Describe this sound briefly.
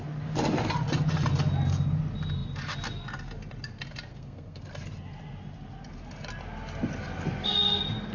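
Small metal clicks and clinks as push-on terminal connectors are handled, pressed onto an electric iron's heating-element terminals and worked with pliers.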